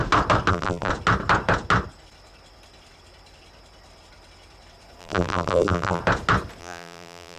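Rapid, loud knocking on a door in two bouts: about ten knocks, a pause of some three seconds, then about seven more. A few faint taps follow near the end.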